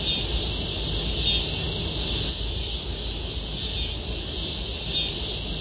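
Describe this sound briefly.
Insects buzzing in the trees.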